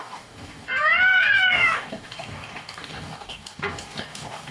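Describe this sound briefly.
A mother dog licking her newborn puppy: a run of small wet clicks and slurps.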